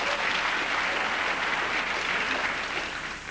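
Live audience applauding, the applause dying away near the end.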